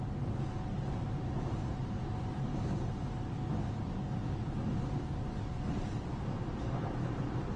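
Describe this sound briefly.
Dalian Metro Line 12 train running between stations, heard from inside the car as a steady low rumble of wheels on track.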